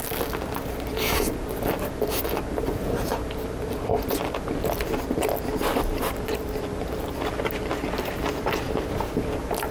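Biting into a toasted Subway sub roll and chewing the mouthful: a cluster of crunches near the start, then irregular soft crunches and clicks of chewing.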